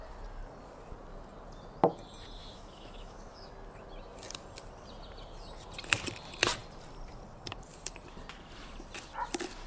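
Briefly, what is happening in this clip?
Knife working through a raw goose carcass on a wooden cutting board: scattered sharp knocks and snaps as the blade meets the board and the wing and leg joints are cut through.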